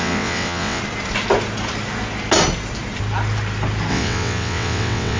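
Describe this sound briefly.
Lever-type hand tube bender bending copper tubing: a few sharp metal knocks and clicks as the long handles are pulled.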